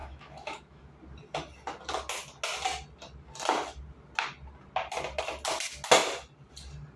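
Thin clear plastic clamshell cake container being handled and opened, its lid giving irregular crackles and clicks.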